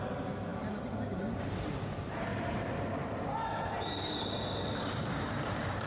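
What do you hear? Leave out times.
Basketball bouncing on a hard indoor court amid players' voices, echoing around a large sports hall.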